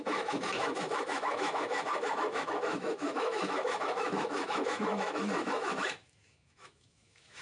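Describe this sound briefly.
Cordless drill boring through a wooden leg with a 25 mm bit, widening a hole.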